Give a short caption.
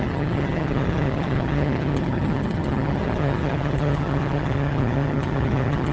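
Vehicle engine running steadily on the move, under a haze of wind and road noise.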